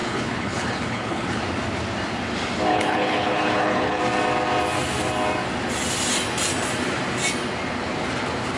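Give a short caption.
Double-stack intermodal train's well cars rolling past on the rails with a steady rumble and clickety-clack.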